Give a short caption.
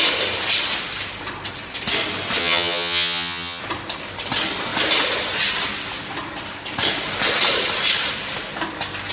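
Rotary premade-pouch packing machine running, filling popcorn bags.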